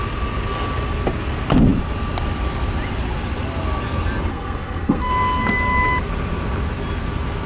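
A 2008 Ford F-150 pickup's door slammed shut, one loud thud about two seconds in. A few seconds later there is a softer click of a door latch as the rear door is opened, followed by a steady tone about a second long.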